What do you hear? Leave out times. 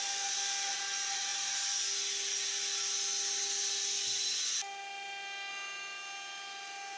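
CNC stone engraving machine running: a steady whine over a loud hiss.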